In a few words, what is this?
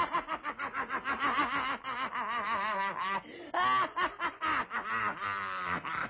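laughter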